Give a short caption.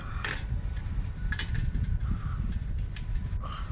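Hand tools working loose the rear axle nut of an adult tricycle: scattered metal clicks and knocks of a wrench on the nut and frame, over a steady low rumble.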